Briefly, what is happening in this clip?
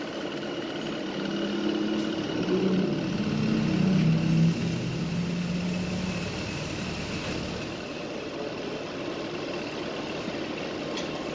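City transit bus heard from inside the passenger cabin: the engine and road noise of the bus underway.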